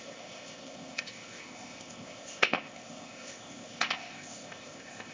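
A long-handled metal ladle stirring a thick, granular mixture in a large iron kadhai, knocking and scraping against the pan: a faint click near the start of the second half, a loud double knock about two and a half seconds in and another sharp one about a second and a half later, over a steady background noise.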